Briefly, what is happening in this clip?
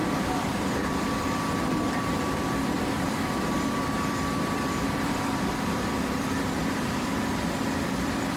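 Automatic horizontal hydraulic baler running: a steady machine hum with a few held tones that fade in and out.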